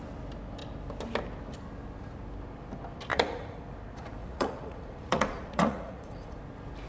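Scattered sharp clicks and light taps, about eight in all and uneven in spacing, of small metal wrenches being fitted into the holes in an LED display module's face and turned to release its front-service locks, over a low steady hum.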